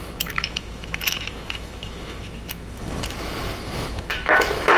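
Small hard parts being handled: scattered light clicks and taps, then two louder clattering knocks about four and four and a half seconds in.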